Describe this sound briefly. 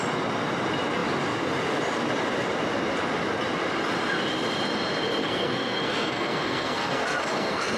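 Freight train's box wagons rolling past, wheels squealing in high, steady tones that start and stop.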